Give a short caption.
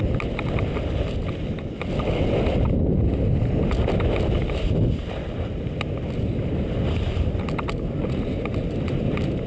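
Wind rushing over a helmet-mounted camera, mixed with the hiss and scrape of edges sliding on packed snow during a downhill run.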